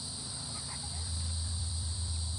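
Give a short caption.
Steady high-pitched chorus of insects in the trees around a grassy yard.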